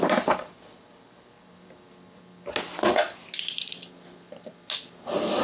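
A craft knife cutting through a card file folder along a steel ruler on a cutting mat: a few clicks and knocks of the ruler and blade, then a quick run of scratchy ticks as the blade draws through the card, and a rustle of card near the end.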